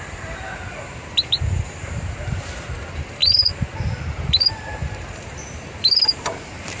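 Canary giving short, sharp call chirps that drop in pitch: a quick faint pair, then three louder single chirps about a second apart, over a faint low rumble.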